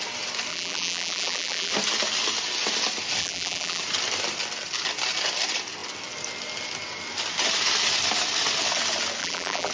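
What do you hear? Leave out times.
Shark upright vacuum running with its brushroll on, crunching and rattling through thick dirt and hard debris on carpet, with many sharp clicks as bits are flung and sucked up. The crunch swells and eases as the head is pushed back and forth.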